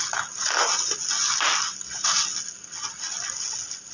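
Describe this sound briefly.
Plastic bag wrapping crinkling and rustling as a parcel is unwrapped by hand, with scattered sharp tearing sounds.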